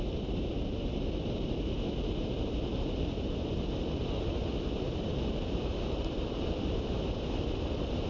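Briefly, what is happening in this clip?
A Volkswagen Polo 9N3 driving at a moderate pace, heard through a camera mounted outside on the car. It is a steady rush of wind on the microphone over road and engine noise, with a faint, steady high whine above it.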